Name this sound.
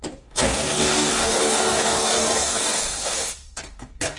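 power tool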